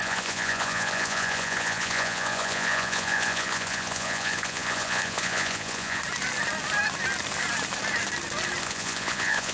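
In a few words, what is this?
goose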